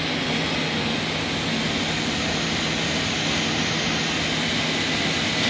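Steady drone of grain-discharging machinery at the ship's side, an even rushing noise over a low hum.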